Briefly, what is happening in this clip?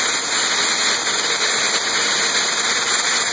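Lycoming T53 gas turbine engine running.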